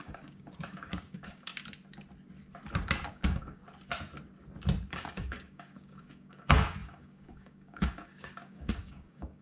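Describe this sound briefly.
Irregular plastic knocks and clunks as a KitchenAid dishwasher's pump and motor assembly is wiggled and pried loose from its sump housing.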